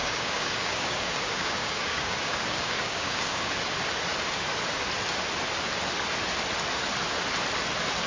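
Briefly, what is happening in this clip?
Steady rain falling: an even hiss with a few faint drop ticks.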